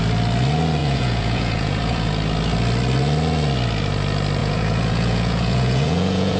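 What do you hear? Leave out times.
Sonalika DI-750 III tractor's diesel engine working hard, pulling a harrow through sand.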